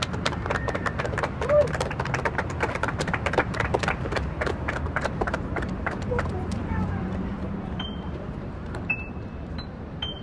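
Outdoor ambience with faint voices, broken for about six seconds by a rapid, irregular run of sharp clicks or taps. Near the end come three or four short, high pings.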